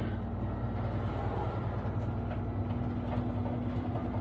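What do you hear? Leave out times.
Double-decker bus engine running.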